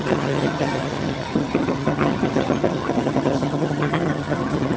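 A DR class 52 steam locomotive turning on a turntable: steam hissing from the engine, with irregular clicks and clatter from the moving turntable and rails.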